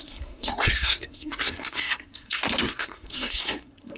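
Plastic wrapping crinkling and metal parts clinking as a new aluminium CVT pulley set is unwrapped from its box: irregular crackles and clicks, densest about three seconds in and near the end.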